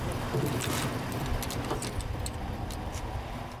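A pickup truck running close by, a steady rumbling noise, with a few sharp metallic clicks as tools in the truck bed are handled. The sound cuts off suddenly near the end.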